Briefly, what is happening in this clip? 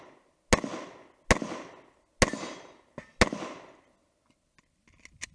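Glock semi-automatic pistol firing seven shots, each a sharp bang with a short ringing tail.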